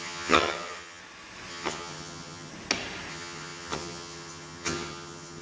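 Small plywood sacrificial boards set down one by one on an MDF table and onto each other: six light wooden clacks about a second apart, the first the loudest.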